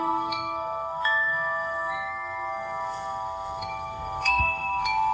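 A string of bell-like chime notes, struck one after another at uneven moments, each ringing on and overlapping the others, with a brief low thud about four and a half seconds in.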